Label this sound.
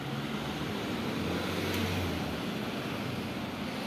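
traffic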